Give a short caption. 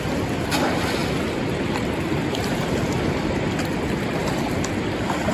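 Steady rush of shallow river current running over rocks.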